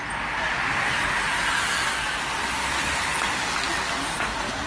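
Racing road bicycles rushing past close by on asphalt: a swelling, then slowly fading whoosh of tyres and rushing air, with a few sharp clicks in the second half.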